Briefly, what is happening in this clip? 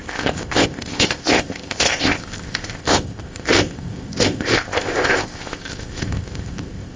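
Glossy slime being stretched and squeezed by hand, giving a run of sharp pops and crackles as it is pulled and pressed.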